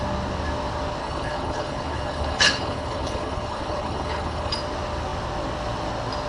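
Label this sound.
metal clink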